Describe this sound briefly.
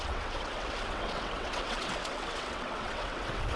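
Fast river current rushing steadily past a boat, with wind buffeting the microphone in uneven low gusts.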